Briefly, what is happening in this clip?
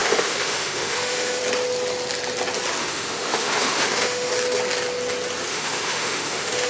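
Bagless upright vacuum cleaner switched on.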